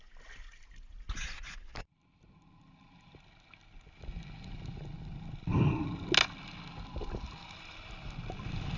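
Water splashing and sloshing at the sea surface, cut off suddenly about two seconds in. Then underwater sound: faint clicks, and low muffled rushing of water with a few thumps.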